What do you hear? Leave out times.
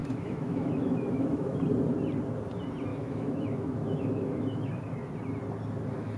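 Outdoor ambience: a small songbird giving many short chirps in quick succession over a steady low background rumble.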